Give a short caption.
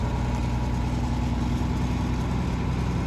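Peterbilt 379 semi truck's diesel engine running at a steady low drone, heard inside the cab with road noise.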